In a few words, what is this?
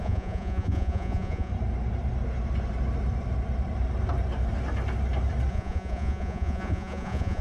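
dump truck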